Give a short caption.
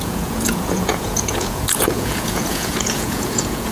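Close-miked chewing of soft avocado, with wet mouth smacks and scattered small clicks.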